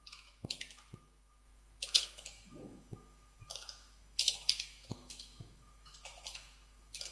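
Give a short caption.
Computer keyboard typing, faint: irregular runs of keystroke clicks with short pauses between them.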